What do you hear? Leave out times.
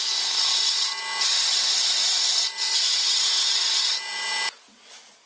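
Old Auerbach Karger metal lathe running with its tool bit taking a facing cut off a ring in the chuck: a loud, steady machining noise with a few brief dips.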